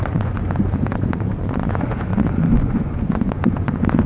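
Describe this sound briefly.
Wind gusting on the microphone over floodwater sloshing, with many small splashes and drips and a steady low hum underneath.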